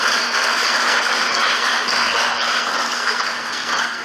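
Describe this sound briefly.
Theatre audience applauding.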